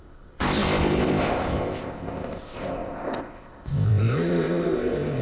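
A single rifle shot about half a second in, sudden and loud, echoing as it dies away. A few seconds later a van engine starts revving up and down.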